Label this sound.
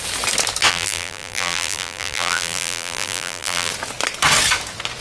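chopping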